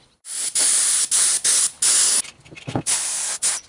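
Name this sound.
spray gun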